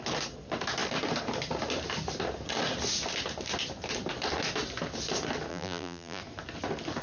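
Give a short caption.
Plastic packaging and wrappers crinkling and rustling as they are handled, with many irregular small crackles and clicks.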